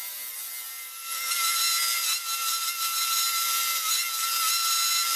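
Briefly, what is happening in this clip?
Mini lathe parting off aluminum round stock: the parting tool cutting a steadily deepening groove, a steady scraping hiss over the steady whine of the running lathe.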